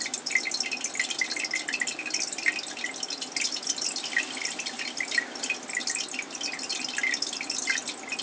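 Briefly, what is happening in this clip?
Water dripping and trickling steadily, a dense run of small irregular drips.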